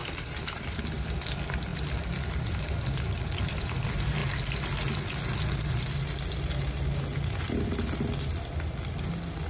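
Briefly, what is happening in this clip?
Dried salted croaker frying in hot oil in a shallow aluminium pan: a steady sizzling crackle of many fine pops, with a steady low hum underneath.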